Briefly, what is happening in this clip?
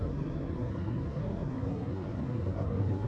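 Steady road and engine noise of a moving car, heard from inside the cabin: a continuous low rumble with a low engine hum under it.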